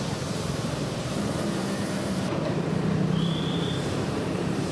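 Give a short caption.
Steady roar and hiss of a high-flame wok burner with stir-fry sizzle.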